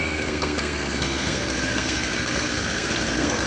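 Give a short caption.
Stihl TS 420 two-stroke cut-off saw idling.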